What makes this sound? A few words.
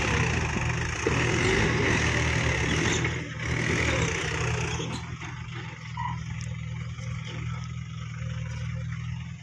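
tractor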